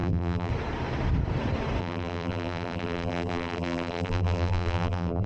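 Freightliner Cascadia semi-truck's diesel engine idling steadily, with wind buffeting the microphone.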